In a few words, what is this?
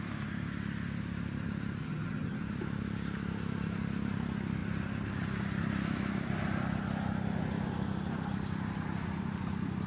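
engine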